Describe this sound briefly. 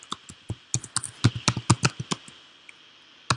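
Typing on a computer keyboard.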